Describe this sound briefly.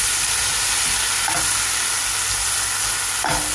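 Butter and blended green seasoning sizzling in a frying pan while being stirred with a wooden spoon.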